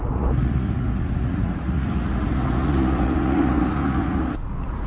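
Royal Enfield Classic 350's single-cylinder engine running under way on the highway, mixed with steady wind and road noise. The sound changes abruptly near the end.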